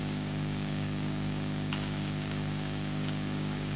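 Steady electrical mains hum with a buzz of many stacked tones, with a few faint keyboard key clicks.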